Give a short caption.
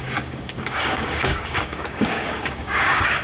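Handling and opening the cardboard box of a Logitech K380 keyboard: scattered taps and knocks of cardboard on the desk, with sliding scrapes and the rustle of the plastic sleeve as the keyboard comes out.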